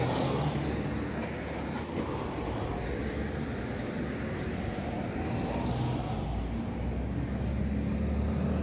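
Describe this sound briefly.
City bus moving slowly past close by, its diesel engine running with a steady low rumble under general street traffic noise.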